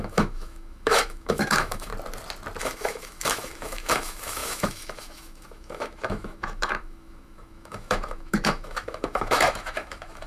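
Plastic shrink-wrap being torn off a sealed trading-card box and crinkled, with the cardboard box handled: a run of irregular rips, crackles and scrapes, thickest about three and a half to four and a half seconds in.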